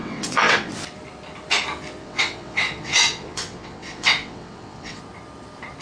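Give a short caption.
Small metal parts (bolts, washers and steel rods) clicking and knocking against a plastic base and a wooden tabletop as a drill guide is assembled by hand, as irregular separate clicks with two longer stretches of scraping and rustling.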